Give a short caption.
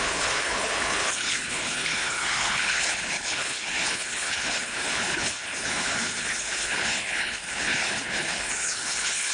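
Hose-fed gas blowtorch flame hissing steadily as it burns old paint off steel panels.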